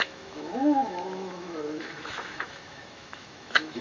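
A short pitched cry that rises and then falls, about a second in. Sharp clicks come just after the start and again near the end.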